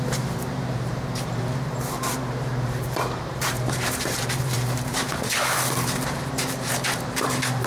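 Tennis ball struck by rackets during a doubles rally: one sharp pop about three seconds in, with lighter hits and bounces scattered through, and a brief scrape around five and a half seconds in. A steady low hum runs underneath.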